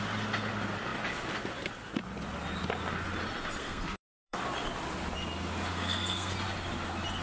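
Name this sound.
heavy machinery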